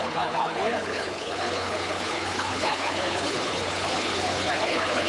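Several people talking over one another, with a steady low hum underneath.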